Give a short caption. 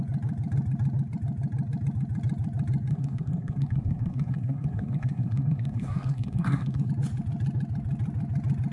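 An engine running steadily, a low hum of fast even pulses that holds the same pitch throughout.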